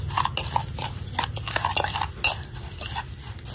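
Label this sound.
crunching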